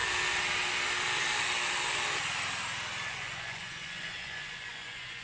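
Electric rotary car polisher with a foam pad running against painted bodywork, a steady motor whine over a hiss, while it buffs paint with rubbing compound. About two seconds in, the whine stops and the sound dies away over the next second or so as the polisher is switched off.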